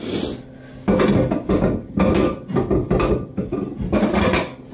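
Kitchen items knocking and clattering on a worktop as they are moved about by hand, a run of short knocks and rattles.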